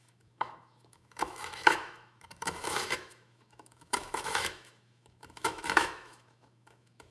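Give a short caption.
A santoku knife chopping down through a stack of Double Stuf Oreo cookies on a wooden cutting board.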